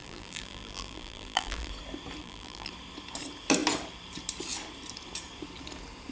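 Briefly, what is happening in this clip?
Metal spoons and forks clinking and scraping against ceramic bowls while eating, in scattered bunches of sharp, briefly ringing clinks.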